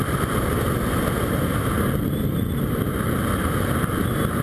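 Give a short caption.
Loud, steady rush of wind buffeting the camera microphone, driven by the airspeed of an unpowered speed-flying descent.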